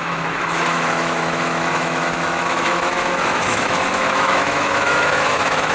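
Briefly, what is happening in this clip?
Race car's engine heard from inside the cabin at speed, revs climbing and dropping with gear changes and corners.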